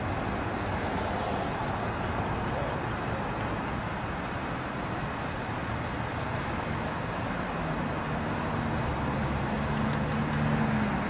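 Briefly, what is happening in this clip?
Amtrak passenger train of Amfleet coaches running on the rails as it pulls away: a steady rumble with a low drone that shifts slightly in pitch.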